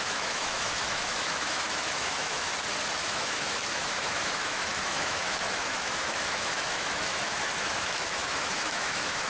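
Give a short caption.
Steady, even rain falling, with a few slightly louder spatters now and then.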